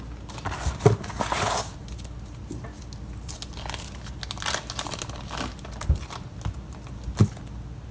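Clear plastic oven bag and a butter stick's paper wrapper crinkling and rustling as butter is handled with a kitchen knife, with a few sharp knocks along the way.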